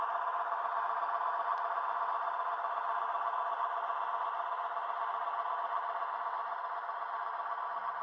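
Onboard sound decoder of an HO-scale Roco model of the SBB Beilhack diesel snow blower playing its diesel engine sound through the model's small speaker: a steady, unchanging hum with a tinny, mid-pitched tone.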